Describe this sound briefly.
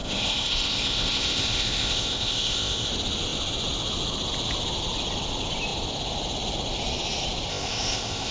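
Eggs and sausage slices frying in oil in a pan on a camp stove.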